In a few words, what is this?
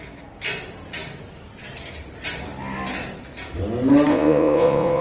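cattle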